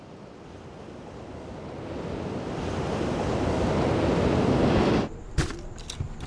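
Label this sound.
ocean waves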